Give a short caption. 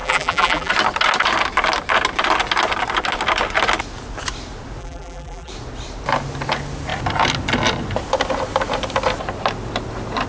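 Rapid clicking and tapping of hand tools and hardware being worked on a wing foil board.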